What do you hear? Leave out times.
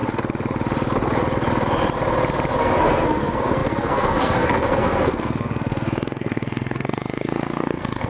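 Dual-sport motorcycle engine running under load as it is ridden up a rocky dirt trail, its note rising and falling with the throttle.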